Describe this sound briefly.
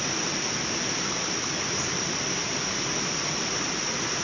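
Jungle ambience recording: a steady, high insect chirring over the even rush of small water rapids, with faint brief chirps now and then.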